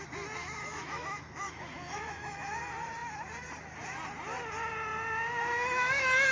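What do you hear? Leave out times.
Radio-controlled off-road buggies running around a dirt track, their small motors whining in pitch that rises and falls with the throttle.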